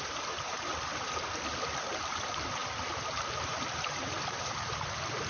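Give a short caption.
Water flowing steadily along a concrete irrigation channel, a continuous even trickling rush.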